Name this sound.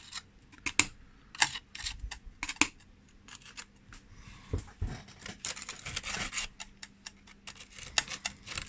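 RC dozer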